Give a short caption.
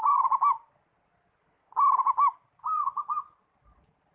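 Zebra dove (perkutut) cooing.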